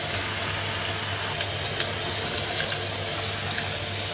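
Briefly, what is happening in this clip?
Numatic vacuum cleaner running, sucking dust and debris off carpet through a straight suction floor nozzle.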